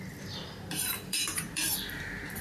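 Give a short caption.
Metal spoon scraping and clinking against a stainless steel bowl and plate as the last of the food is scooped up. The clicks are scattered.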